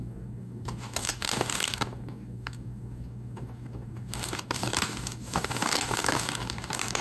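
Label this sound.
paper bag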